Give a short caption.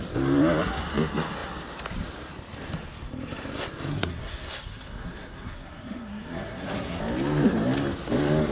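Off-road dirt bike engine revving in repeated blips.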